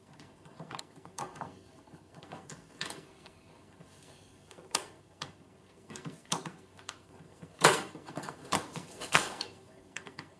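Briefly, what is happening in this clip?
Scattered clicks and knocks of the plastic battery-compartment door being fitted back onto an inverter generator's housing, with tools being handled.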